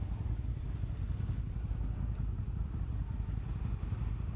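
Quad bike (ATV) engine running steadily, a dense low rumble with no change in pace.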